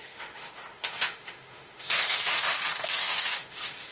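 A sheet of paper being crumpled into a ball by hand: light rustling at first, then a loud, dense crackle for about a second and a half from halfway through.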